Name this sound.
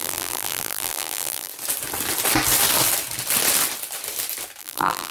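packaging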